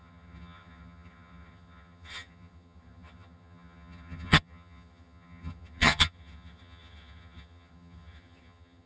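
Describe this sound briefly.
Skis hissing faintly through powder snow, with low wind rumble on the microphone.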